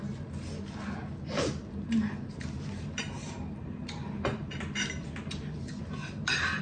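Close-miked mukbang eating sounds of spicy instant noodles: chewing and wet mouth clicks, a fork and spoon tapping a plate, a short hum about one and a half seconds in and a louder breath near the end.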